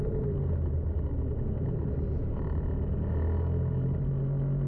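Snowmobile engine running steadily while riding along a snow trail, its note stepping up about four seconds in.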